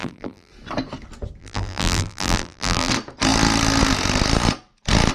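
Cordless impact driver hammering the 14 mm flywheel nut tight on a Poulan 3400 chainsaw, in about five short bursts starting some two seconds in. A few light clicks of handling come before.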